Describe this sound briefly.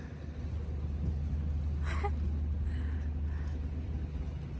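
A steady low engine hum, like a motor vehicle idling, over city street noise.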